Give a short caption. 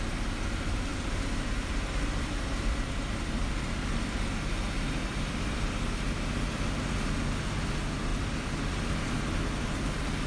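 Bus engine running steadily with tyre and road noise as the bus drives along, heard from inside the cabin at the front: a constant low drone.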